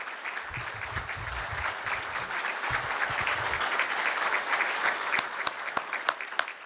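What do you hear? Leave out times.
Audience applauding.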